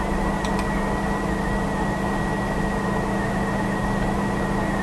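Steady electrical hum and hiss from the recording setup, with a thin high tone held throughout. A faint double click comes about a second in.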